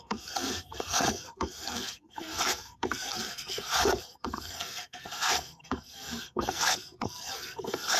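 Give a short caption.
Wooden hand banana slicer (pasah) worked back and forth, a wooden block sliding over the blade and shaving banana into thin chip slices.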